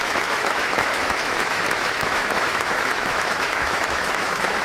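A large audience applauding, a steady wash of many hands clapping.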